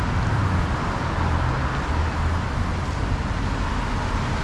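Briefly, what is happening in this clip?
Road traffic beside a highway: a steady low rumble, with several cars passing one after another, each swelling and fading.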